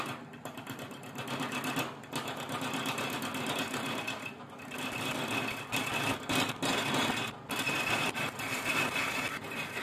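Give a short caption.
A hand-held turning tool cutting a long wooden blank spinning on a wood lathe.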